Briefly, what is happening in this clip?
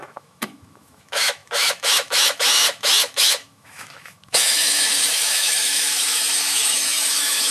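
Cordless drill with a long auger bit boring a peg hole through oak timbers for a draw-bored joint. A run of short stabs on the trigger comes first.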